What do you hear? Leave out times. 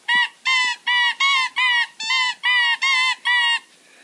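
Squeaker in a plush Kong dog toy squeezed over and over.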